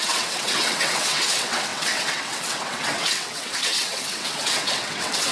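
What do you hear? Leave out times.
Hailstorm: hailstones and rain pelting down on hard surfaces in a loud, continuous dense clatter of many small impacts.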